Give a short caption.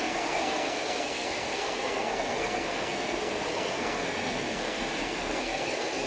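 Freight train of open wagons behind an ET22 electric locomotive passing at speed, with a steady rolling noise of wheels on rail.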